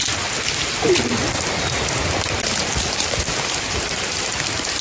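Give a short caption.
Steady light rain hissing, with scattered single drops tapping close by.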